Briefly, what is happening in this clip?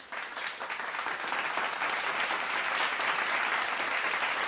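Wooden parts of a baby grand piano's keyboard scraping and clattering as they are worked loose and pulled out.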